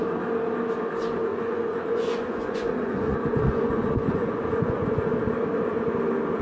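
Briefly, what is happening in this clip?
Elevator car running, heard from inside the car: a steady electric hum with a fainter mix of steady tones and a few light clicks.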